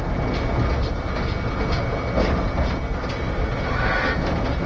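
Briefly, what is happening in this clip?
A train running steadily along the track, with a continuous rumble of wheels on rail.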